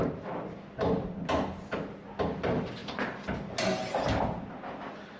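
Bonnet of a Toyota Supra Turbo being unlatched and lifted open by hand: a string of short clicks and knocks from the latch and bonnet, the loudest a little after three and a half seconds in.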